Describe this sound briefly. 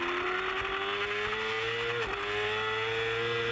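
Yamaha R6 inline-four racing motorcycle engine at full race pace, the revs climbing in long sweeps under acceleration and falling away on the brakes. Quick gear changes drop and blip the note.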